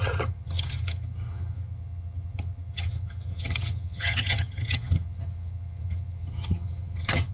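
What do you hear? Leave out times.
Baseball cards and thin plastic card sleeves being handled, a card slid into a sleeve: soft rustles and light clicks.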